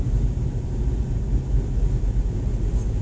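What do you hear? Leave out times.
Steady low rumble of a vehicle driving over a snow-covered road, heard from inside the cabin: engine and tyre noise.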